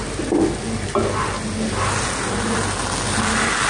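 Sweet sarauli frying in ghee in a non-stick kadai, giving a faint, steady sizzle that grows a little louder about halfway through. Two light knocks come in the first second and a half.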